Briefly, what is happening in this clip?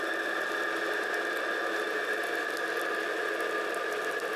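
G-scale model diesel locomotives' electric motors and gearboxes running steadily as they push a snow plow along the track, a level whine of several fixed tones over a hiss, with a few faint clicks.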